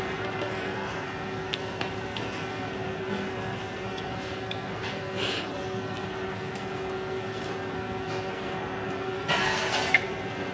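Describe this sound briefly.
A steady machine-like hum fills the room, with occasional light clinks and taps of chopsticks and a spoon against dishes.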